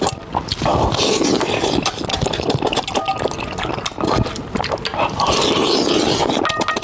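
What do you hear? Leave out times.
Close-miked eating sounds: chewing, lip smacks and repeated slurps of saucy food from a bowl, with light clinks of chopsticks against the metal bowl.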